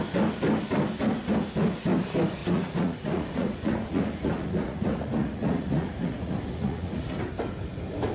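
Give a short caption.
BR Standard Class 4 2-6-0 steam locomotive 76079 working steam as it runs past.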